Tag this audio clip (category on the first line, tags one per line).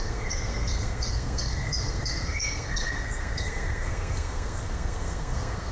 Soundscapes > Nature
natural-soundscape
alice-holt-forest
soundscape
phenological-recording
raspberry-pi
meadow
nature
field-recording